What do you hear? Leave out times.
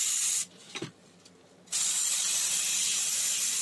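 Siphon-feed airbrush spraying black paint, hissing in bursts as the trigger is pressed and released.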